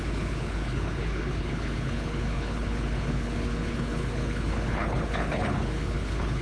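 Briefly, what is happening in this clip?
Kobelco SK200 hydraulic excavator running while it digs.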